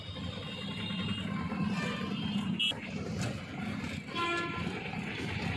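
Traffic noise heard from inside a moving auto-rickshaw: the engine runs under a steady rumble of traffic. Vehicle horns honk, a short one about two and a half seconds in and a longer one about four seconds in.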